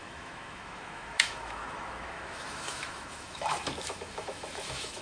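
One sharp click, then a quick run of light clicks and taps from a watercolour brush worked against the paint palette.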